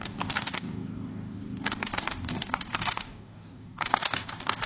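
Plastic Skewb puzzle clicking as its corners are turned quickly by hand, in three quick bursts of rapid clicks.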